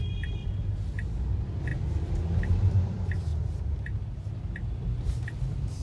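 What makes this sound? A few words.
car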